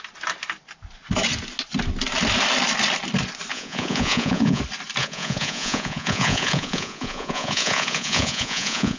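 Plastic packaging and a cardboard box rustling and crinkling as parts are dug out of the box by hand, with scattered knocks. It starts sparsely and becomes dense about a second in.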